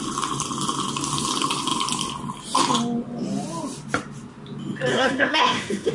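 A person slurping the pudding and its liquid straight from a plastic cup for about two and a half seconds, a wet sucking sound. A short vocal hum follows, then a few spoken words near the end.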